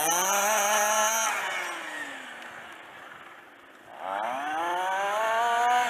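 Small petrol engine of a radio-controlled FG Käfer (Beetle) car revving up hard twice. The pitch climbs quickly, holds and then falls away; a second climb comes about four seconds in and holds near the end.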